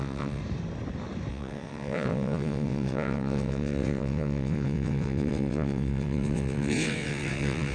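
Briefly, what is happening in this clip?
Dirt bike engine running and revving in repeated bursts, its pitch rising and falling.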